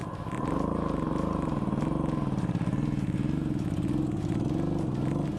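Royal Enfield Himalayan's single-cylinder engine labouring on a rough, rocky uphill track, its revs rising and falling over and over.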